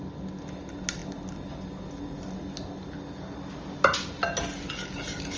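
About four seconds in, a sharp clink followed by a couple of seconds of clinking and scraping: a wire whisk against a glass mixing bowl of yogurt and cream.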